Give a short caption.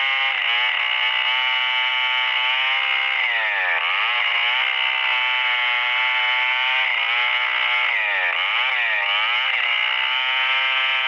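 Stihl 070 two-stroke chainsaw running under load while ripping lengthwise through a hardwood merbau log.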